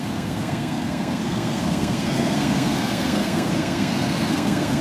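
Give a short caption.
Strong wind buffeting the camera's microphone.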